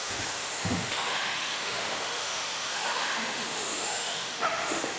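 Several radio-controlled stadium trucks racing on a dirt track: a steady high hiss of motors and tyres, with a thin high whine that comes and goes and a short knock about a second in.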